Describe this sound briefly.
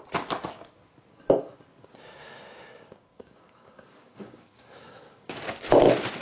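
Plastic bait bags crinkling as they are handled.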